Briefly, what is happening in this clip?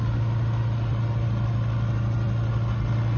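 Ranabot CH-77 light helicopter's engine running on the ground while its rotor begins to turn: a loud, steady low drone that grows slightly louder.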